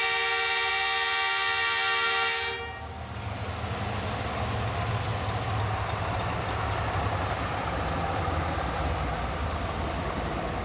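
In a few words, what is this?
train horn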